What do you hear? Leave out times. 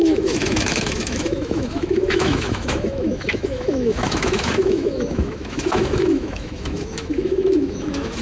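Domestic pigeons cooing: low, wavering coos repeat throughout.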